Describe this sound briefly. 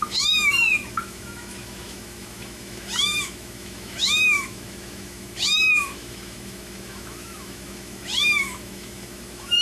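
A young kitten mewing.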